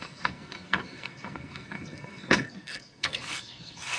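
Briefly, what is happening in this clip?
Caravan corner steady being wound up with a metal crank handle.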